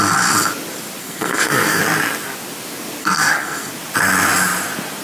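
Sleeping toddler snoring through his open mouth: four noisy snoring breaths, each about half a second to a second long, with short quiet gaps between them.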